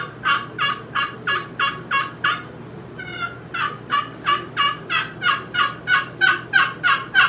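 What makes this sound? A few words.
turkey call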